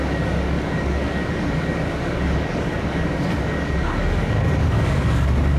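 GAGC GZ6111SN city bus engine heard from inside the cabin, running at low speed in stop-and-go traffic. The rumble grows louder about four and a half seconds in as the bus pulls forward.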